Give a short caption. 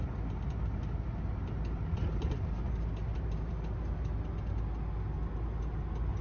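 Steady road and engine noise inside the cab of a moving motorhome: a low, even rumble with faint scattered ticks and rattles.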